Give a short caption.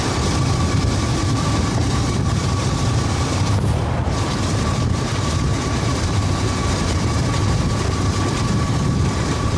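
Steady running noise of a vehicle with its engine on, heard from inside the cabin: an even low rumble and hiss, with a thin high whine held throughout.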